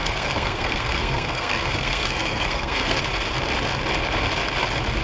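Steady rain hitting a car's windshield and body, mixed with tyre spray and road noise from driving on a soaked highway, heard from inside the car.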